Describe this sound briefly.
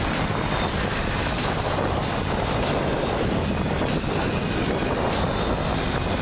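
Rusi Korak 110cc motorcycle running steadily at road speed, with wind rushing over the microphone.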